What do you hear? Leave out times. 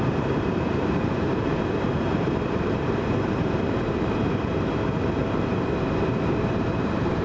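Tour helicopter in flight: a steady, loud drone of rotor and engine, with thin steady whining tones above it.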